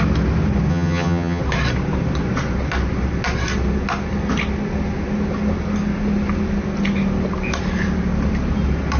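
A person chewing a mouthful of rice and chicken, with a metal spoon clicking and scraping against the plate several times. A steady low hum runs underneath.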